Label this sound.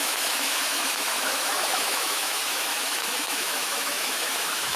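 waterfall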